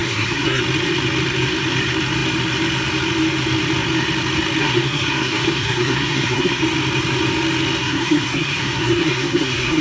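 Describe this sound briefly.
Countertop blender running steadily, its motor blending a green smoothie in the jar.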